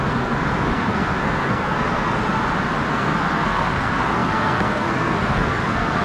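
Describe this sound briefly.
Heavy rain drumming steadily on a barn's metal roof, a loud, even hiss-like rush.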